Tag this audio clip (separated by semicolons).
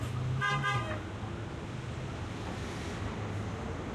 people; ambience; street; street-recording; traffic; binaural; field-recording; nyc; city; siren